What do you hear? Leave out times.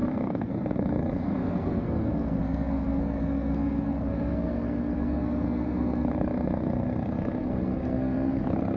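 Yamaha RX-King's single-cylinder two-stroke engine under way on a ride.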